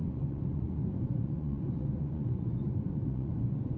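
Steady low rumble of a jet airliner in flight, its engines and rushing air heard from inside the passenger cabin, with a faint steady hum above it.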